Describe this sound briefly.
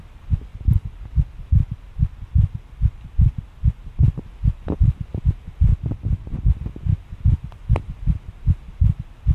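A person's heartbeat recorded close up.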